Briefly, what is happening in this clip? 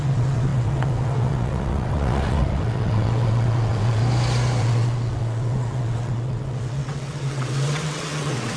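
Jaguar E-Type engine running steadily at low revs.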